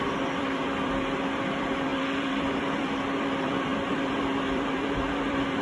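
PC cooling fans and AIO water-cooler pump running steadily while the overclocked CPU is under a full Cinebench load: a faint, even hum and hiss with one steady low tone.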